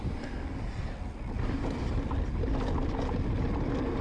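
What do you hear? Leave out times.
Transition Sentinel mountain bike ridden along a dirt trail: tyres rumbling and the bike rattling over the ground, with wind buffeting the microphone.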